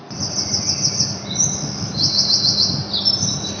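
Dawn chorus of several songbirds, with rapid high trilling phrases overlapping one another from just after the start, over a faint low background rumble.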